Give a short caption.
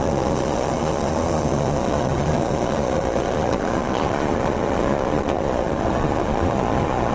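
Loud, steady jet-aircraft whine: a rushing noise carrying a high whistle and a lower steady tone.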